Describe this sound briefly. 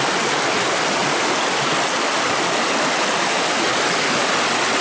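Fast mountain creek rushing over rocks and small cascades: a loud, steady wash of white water.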